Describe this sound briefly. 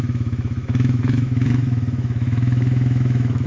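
Four-wheeler ATV engine idling steadily.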